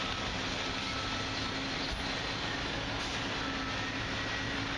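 Steady mechanical drone with a faint constant low hum, unchanging in level, with no pauses or separate strikes.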